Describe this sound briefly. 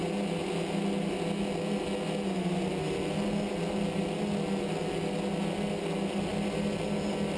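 DJI F550 hexacopter's six brushless electric motors and propellers buzzing steadily in flight, heard loud and close from the camera mounted on the craft.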